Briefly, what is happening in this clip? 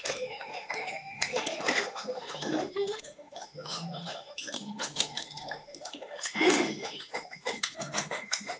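Close-up eating sounds: wet chewing and smacking of chowmein noodles and fried egg, with scattered light clicks of cutlery and fingers on plates.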